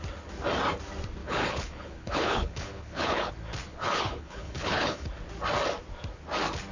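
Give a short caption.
A person blowing short puffs of breath by mouth onto wet poured acrylic paint on a coaster tile, pushing the paint outward.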